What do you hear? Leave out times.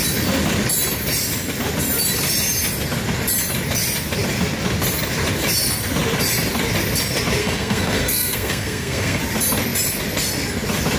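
Freight train of loaded covered hopper cars (salt hoppers) rolling past at close range: a steady rumble of steel wheels on rail with repeated clacking as the wheels cross rail joints.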